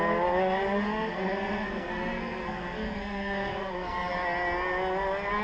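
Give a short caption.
Two-stroke 125 cc KZ shifter kart engines at high revs, their pitch repeatedly rising and falling through gear changes and corners.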